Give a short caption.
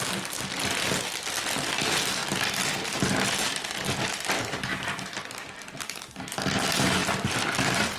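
Clear plastic bag crinkling and rustling as it is handled and emptied, with chunky plastic Kid K'nex pieces clattering onto a wooden table.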